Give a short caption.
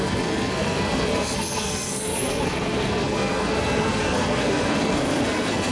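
Freight train's cars rolling past: steady noise of steel wheels running on the rails.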